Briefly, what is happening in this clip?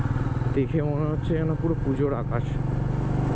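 Royal Enfield Meteor 350's single-cylinder engine running under way, heard from the rider's seat.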